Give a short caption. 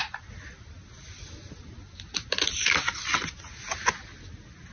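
Tarot cards being handled.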